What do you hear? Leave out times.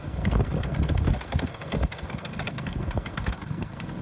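Motorbike engine running on a rough, muddy dirt track.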